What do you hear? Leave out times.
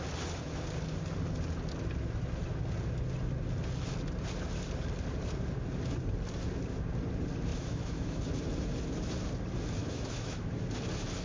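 Steady rumble and hiss heard inside a car driving on a wet highway in a storm: road and engine noise, with wind against the car.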